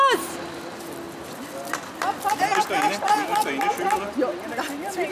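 A single loud shout, the starting call, just after the start. From about one and a half seconds in, a crowd chatting over many quick, sharp crackles and clicks of dry onion skins being torn off by hand.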